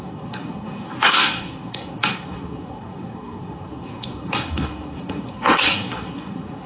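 Sharp clicks and taps from handling an Apple Watch Series 7 and its Nike sport band: two loud double clicks, about a second in and again about five and a half seconds in, with several lighter clicks between.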